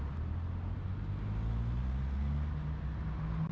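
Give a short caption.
Street traffic with a motor vehicle's engine running.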